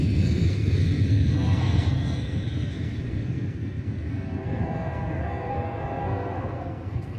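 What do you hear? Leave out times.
BNSF double-stack container train rolling past, a steady rumble of railcars on the rails.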